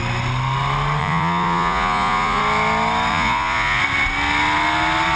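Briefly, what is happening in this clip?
Yamaha R1's inline-four engine ridden hard at speed.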